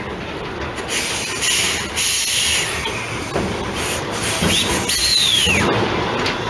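Narrow-gauge steam locomotive letting off steam in hissing bursts, with a brief falling squeal about four and a half seconds in.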